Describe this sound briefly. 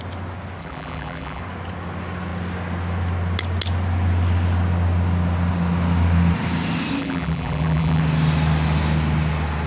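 Insects chirping steadily in the grass.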